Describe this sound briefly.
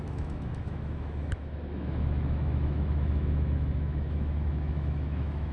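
Steady low hum of downtown city background noise.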